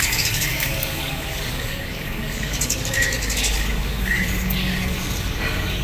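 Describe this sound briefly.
A baby macaque giving a few short, high squeaking chirps over steady low background noise.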